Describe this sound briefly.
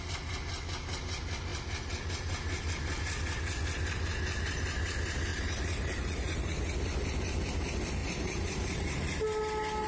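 WDG-3A diesel-electric locomotive's ALCO 16-cylinder engine working hard as it pulls a passenger train out of the station, its pulsing exhaust growing steadily louder as it approaches and passes.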